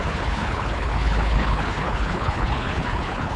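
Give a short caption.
Steady urban background noise: a low rumble of distant traffic.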